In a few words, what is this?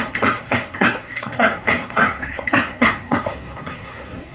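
spoon stirring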